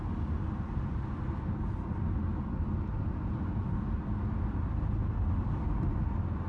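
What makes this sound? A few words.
car interior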